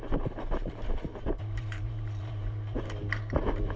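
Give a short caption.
Airsoft guns firing bursts of rapid shots.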